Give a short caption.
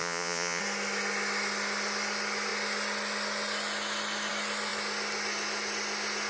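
Mazda Protegé four-cylinder engine held at high, steady revs in a burnout, front tyres spinning against the road in a loud hiss.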